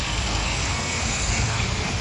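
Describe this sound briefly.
Outdoor ambience: a low wind rumble on the microphone.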